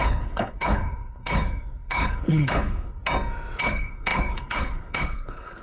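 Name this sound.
hammer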